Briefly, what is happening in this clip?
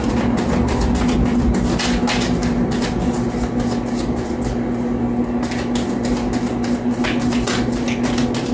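A deck of tarot cards shuffled by hand, overhand: irregular soft flicks and slaps of card edges.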